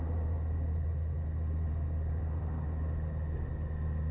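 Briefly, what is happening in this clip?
Yamaha FJR1300AE's inline-four engine droning steadily under way.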